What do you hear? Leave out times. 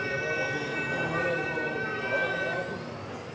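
Electric RC touring cars racing.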